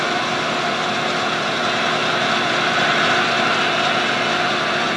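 Steady, fairly faint stadium crowd noise: an even hum of many people with no single voice or impact standing out.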